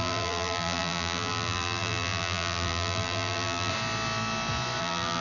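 Hydraulic forging press's electric pump motor running with a steady hum while the press draws out a cable Damascus billet; the sound stops shortly before the end.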